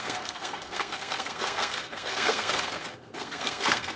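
Newspaper rustling and crinkling as it is handled and unfolded from around mugs, an irregular papery crackle with a brief lull about three seconds in.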